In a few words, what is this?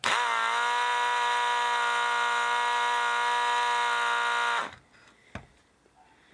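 air compressor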